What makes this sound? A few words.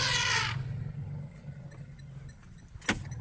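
elephant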